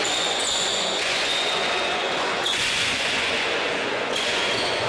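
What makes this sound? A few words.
pelota ball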